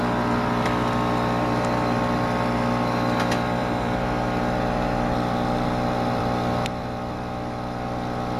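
Laser cutting machine running with a steady hum, with a few faint clicks. The hum drops slightly in level about six seconds in.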